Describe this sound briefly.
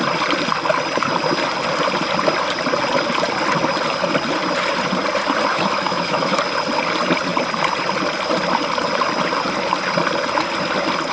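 Shallow stream rushing over rocks, with hands splashing and scrubbing a plucked duck carcass in the current.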